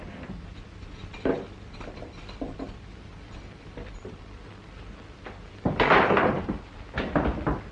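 Knocks at an iron-barred jail cell door, then a loud clatter about six seconds in, followed by several sharp knocks as men scuffle at the door.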